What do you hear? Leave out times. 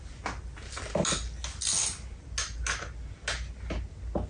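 Metal clinks and knocks of tools and parts as the front wheel of a dirt bike is taken off: axle, spacers and wheel being handled.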